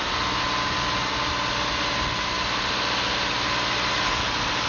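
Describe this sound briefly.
Bridge inspection truck's engine running steadily at idle, with a faint steady whine above the hum.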